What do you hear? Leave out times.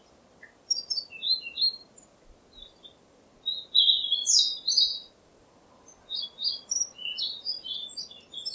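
Birds chirping.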